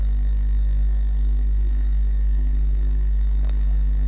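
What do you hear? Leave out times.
Steady low electrical mains hum, with fainter higher hum tones stacked evenly above it.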